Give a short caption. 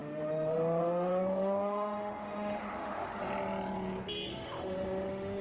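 Lamborghini Gallardo V10 revving as the car pulls away.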